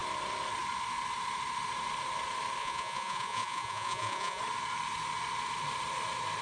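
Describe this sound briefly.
Mini CNC machine running while it cuts a brass tube.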